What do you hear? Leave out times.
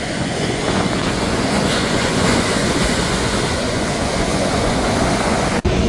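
Rough ocean surf breaking on a sandy beach: a steady rushing noise with heavy low rumble.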